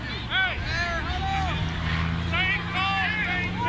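Several voices shouting and calling across a football field at once, over a steady low hum.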